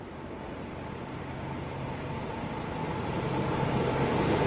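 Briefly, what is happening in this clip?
Diesel locomotive D.345.1142, a diesel-electric, and its train of historic carriages rolling past. The engine's steady hum comes first.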